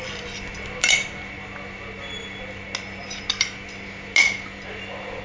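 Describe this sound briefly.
Steel spoon clinking against a glass tumbler and steel bowl while chilli powder is scooped into the tumbler.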